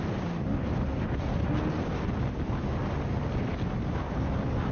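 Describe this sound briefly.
Off-road motocross motorcycle engine being ridden hard, its pitch rising and falling again and again as the throttle opens and closes through the gears, over a steady rush of noise.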